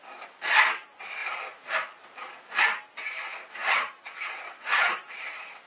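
Chainsaw chain being sharpened by hand with a round file: a rasping file stroke about once a second, six in all, each followed by a softer scrape on the return.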